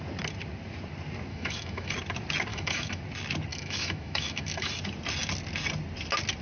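Hand ratchet wrench clicking in short runs as it works a track roller's mounting bolt on an excavator undercarriage, with one sharp metal knock about six seconds in.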